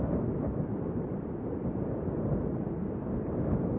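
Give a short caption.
Wind buffeting the microphone of a camera carried by a skydiver gliding under an open parachute canopy: a steady, low, unpitched rumble with small uneven swells.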